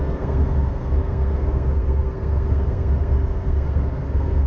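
Grain truck's 454 big-block V8 idling, with a deep uneven rumble and a steady whine over it.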